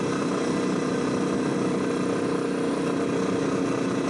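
Royal Enfield Classic 350's single-cylinder engine running steadily under load, lugging in fifth gear up a steep grade as the bike slows toward 50 mph, with wind noise.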